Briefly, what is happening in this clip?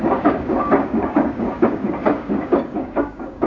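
Steam train running past.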